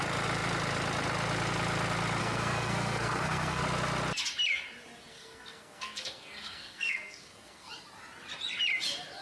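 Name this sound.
toy tractor motor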